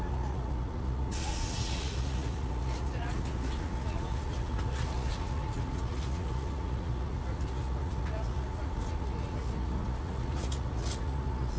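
Caterpillar C9 ACERT inline-six diesel of a Neoplan AN459 articulated transit bus idling with a steady low rumble, heard from inside the cabin, with a thin, steady high-pitched tone running through it. About a second in, a short loud hiss of released air comes from the bus's pneumatics.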